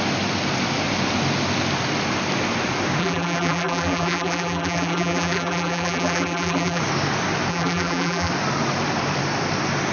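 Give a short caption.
Water pouring in sheets down a cooling tower and splashing onto the concrete basin below, a steady, unbroken rush.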